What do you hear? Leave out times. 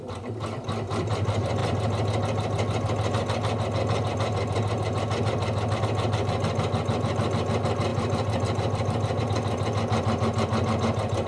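Janome embroidery machine stitching an outline onto vinyl in the hoop.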